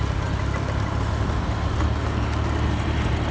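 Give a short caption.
Steady low rumble of a vehicle riding along a road.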